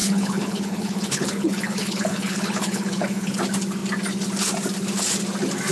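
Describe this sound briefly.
Boat's outboard motor running steadily with a low hum, water sloshing and trickling against the hull, and a few scattered clicks and knocks.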